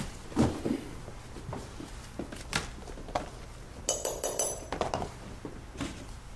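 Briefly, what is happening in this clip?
Shoemaker's hand tools working on a shoe: scattered taps and knocks.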